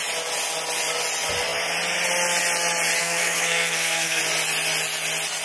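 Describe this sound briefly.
Angle grinder running and grinding rust off the rusty metal brake plate of a Massey Ferguson 165 tractor, a steady whine with harsh grinding.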